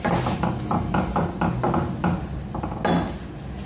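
Spoon stirring thick tomato chutney in a stainless steel kadhai: quick clinks and scrapes against the pot, about four a second for two seconds, then one more near the end.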